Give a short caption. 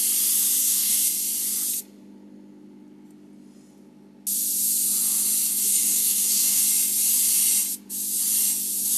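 GAAHLERI Swallowtail trigger-type airbrush, fitted with a fan-pattern air cap and a 0.5 mm nozzle, spraying black paint in four bursts of hiss.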